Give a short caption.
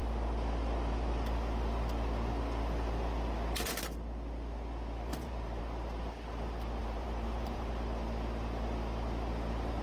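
Steady, loud drone of running refrigeration machinery, a deep hum with several steady buzzing tones. A few sharp metallic clicks of a wrench on the fittings sound over it.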